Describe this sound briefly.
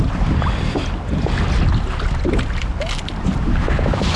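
Wind buffeting the microphone over open sea, with knocks, rustles and clatter of handling on a plastic fishing kayak as a hooked mackerel is landed and unhooked.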